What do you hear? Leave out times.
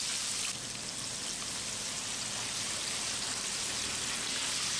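Whole tilapia deep-frying in a pan of hot oil: a steady, loud sizzle of bubbling oil.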